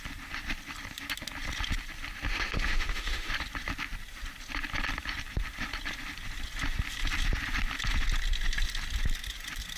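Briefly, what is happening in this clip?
Mountain bike ridden over a bumpy dirt trail: irregular knocks and rattles from the bike, over a low rumble of wind on the microphone.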